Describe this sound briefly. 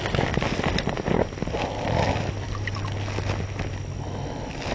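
Water splashing and sloshing as a hooked largemouth bass thrashes at the surface and is lipped by hand, with several sharp knocks from handling the fish and rod.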